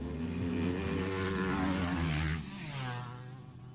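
Enduro racing motorcycle engine running hard at high revs as it passes close by, loud for about two and a half seconds, then dropping off with its pitch falling as it moves away.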